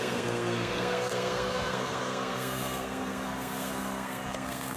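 A steady, constant-pitch motor drone over a rushing noise.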